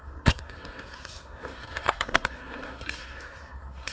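Scattered single airsoft shots and BB hits heard as sharp cracks. The loudest comes about half a second in, two more follow close together just after two seconds, and fainter ones come later.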